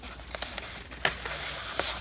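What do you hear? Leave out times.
Paper and cardstock handled and rustling faintly.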